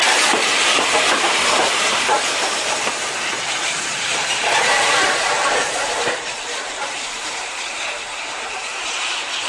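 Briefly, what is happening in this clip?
Steam locomotive, the GWR King class 4-6-0 No. 6023, running with a steady hiss of steam.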